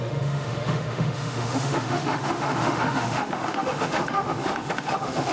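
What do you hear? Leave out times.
Food frying in oil in a pan over a gas burner, sizzling and crackling.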